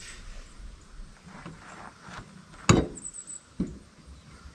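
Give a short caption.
A tractor's front wheel being bolted back onto its hub: scattered metal clinks and knocks from handling the wheel and lug nuts.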